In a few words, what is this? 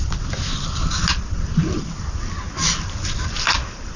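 fork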